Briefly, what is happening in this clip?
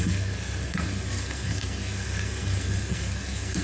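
A wooden spatula knocks and scrapes in a nonstick wok as ginger, garlic, dried chillies and scallion whites stir-fry in oil with a light sizzle, over a steady low hum.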